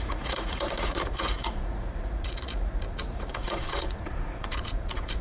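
Scattered light clicks and taps, irregular and a dozen or so in number, from small hard plastic and metal parts of a modem being handled while it is taken apart.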